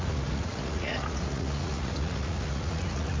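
Steady rain falling, an even hiss with a low rumble under it.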